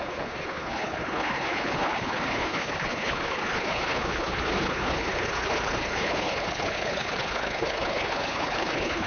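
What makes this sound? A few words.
bus engine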